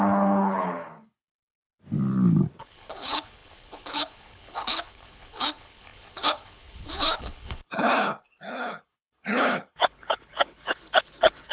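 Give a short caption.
Several different animal sound clips in turn.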